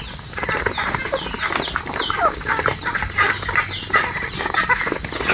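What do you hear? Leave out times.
Muscovy ducks, geese and chickens feeding together on rice from a basin: a dense, continuous run of bill pecks and taps with short chirps and peeps mixed in. A steady high-pitched whine runs underneath.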